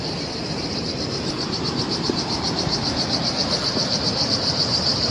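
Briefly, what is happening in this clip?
A chorus of insects shrilling in a steady, high, fast-pulsing drone, over a faint rushing noise.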